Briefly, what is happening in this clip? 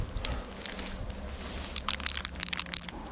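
Aerosol spray paint cans hissing in repeated on-off bursts as paint is sprayed onto a brick wall.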